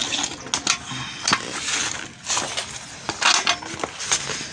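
TVS Jupiter scooter's kick-start lever clinking and knocking several times as it is moved and drops loose against the engine casing. The lever won't stay up because its return spring has broken.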